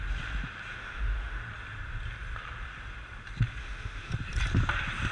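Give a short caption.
Hockey skates striding and scraping on rink ice, heard through a body-worn action camera as muffled low thumps with each push.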